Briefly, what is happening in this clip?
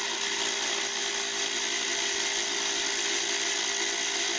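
Small metal lathe running a facing cut on a faceplate-mounted part, with a cordless drill whining as it powers the cross-slide feed.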